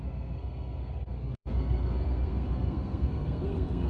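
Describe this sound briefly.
Siemens Charger SC-44 diesel-electric locomotive standing at a platform with its engine idling: a steady low hum with engine tones.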